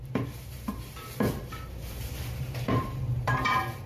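A handful of separate knocks and clatters of a butcher's cleaver and beef on a wooden chopping block, about a second apart. The last few come close together near the end and ring briefly like metal.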